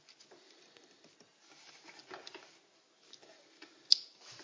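Light scattered clicks and taps of a plastic loom hook against the clear plastic pegs of a Rainbow Loom as rubber bands are hooked and pulled over, with one sharper click about four seconds in.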